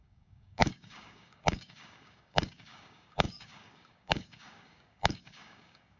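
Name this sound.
shotgun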